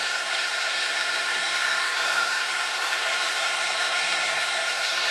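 Embossing heat gun running, blowing hot air to dry wet watercolour paint: a steady rush of air with a steady motor whine.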